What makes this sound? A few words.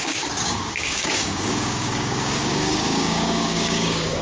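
car engine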